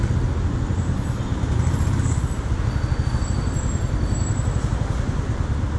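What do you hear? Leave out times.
Royal Enfield Classic 350's single-cylinder four-stroke engine running at low speed amid surrounding road traffic and wind noise.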